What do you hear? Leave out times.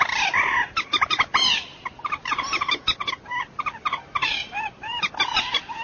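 Common moorhen calling: many short, sharp notes, some rising and falling, delivered in quick bunches with brief pauses between them.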